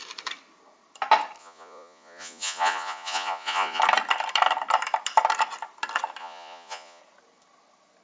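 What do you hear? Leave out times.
Clattering and clinking of hard objects: a few separate knocks.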